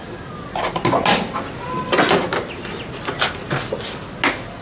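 Irregular sharp clicks and knocks of kitchen containers and utensils being picked up and set down by hand, about half a dozen in all.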